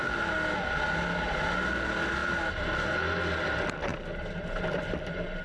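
Mega mud truck's engine revving up and down under hard driving, heard from inside the roll-caged cab, with a steady high whine over it. Several sharp knocks come about three and a half to five seconds in, and the sound cuts off abruptly near the end.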